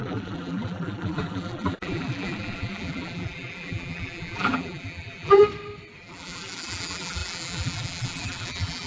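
A railway coach rolling past on the rails. Then a saddle-tank steam locomotive gives one short, loud whistle toot about halfway through, followed by a steady hiss of steam from its open cylinder drain cocks.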